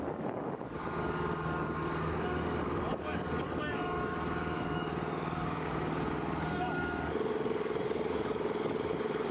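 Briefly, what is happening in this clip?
Steady drone of flight-line machinery and engines.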